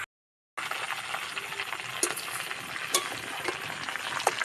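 A whole marinated chicken deep-frying in oil in a steel karahi, with a steady sizzle. A few sharp clicks come from the wire skimmer and spatula against the pan as the chicken is turned. The sound drops out briefly near the start.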